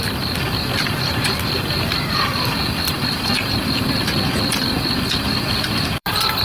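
Crickets chirping in a steady, evenly pulsing high trill, with scattered faint clicks over it. The sound drops out for an instant near the end.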